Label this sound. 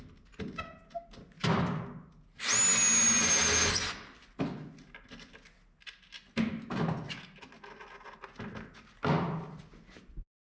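drill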